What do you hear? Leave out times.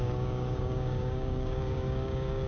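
Off-road racing buggy's engine heard from on board, running hard at a mostly steady high pitch.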